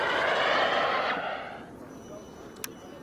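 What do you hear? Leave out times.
Model jet's turbine engine whining as it flies past overhead.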